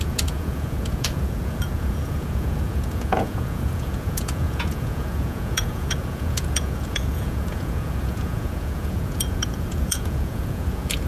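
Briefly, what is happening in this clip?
A porcelain spoon clinking against a small ceramic bowl as liquid is stirred, in scattered, irregular light clinks.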